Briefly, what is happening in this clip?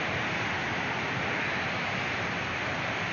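Waterfall: a steady, loud rush of falling water that does not let up.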